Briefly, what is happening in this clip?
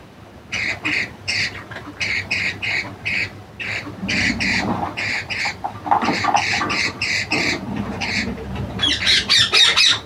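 Budgerigars chirping and squawking in rapid trains of high calls, in bursts separated by short pauses.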